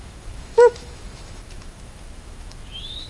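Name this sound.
rifle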